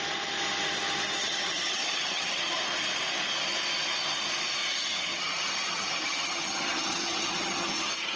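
Table saw running and cutting a hardwood board: a steady, loud sawing noise with the faint whine of the blade and motor.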